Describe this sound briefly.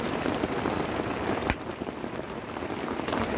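Heavy rain falling steadily.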